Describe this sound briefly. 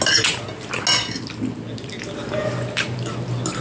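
Knife and fork clinking and scraping against a plate while cutting meatballs and pasta: scattered sharp clinks.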